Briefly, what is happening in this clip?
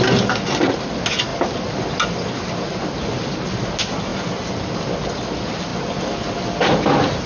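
Split eel fillets sizzling on a wire mesh grill over glowing charcoal, a steady hiss with scattered pops and crackles.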